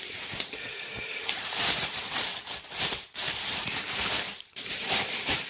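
Clear plastic wrap crinkling and rustling in irregular crackles as hands grip and pull it off a wrapped belt.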